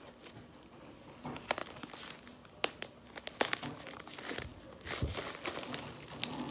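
Clear plastic shrink wrap being peeled and torn off a boxed tablet and crumpled in the hand: irregular crinkling and crackling with a few sharper snaps.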